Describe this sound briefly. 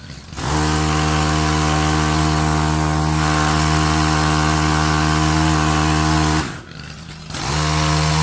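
Petrol pole saw engine revving to full throttle in repeated bursts.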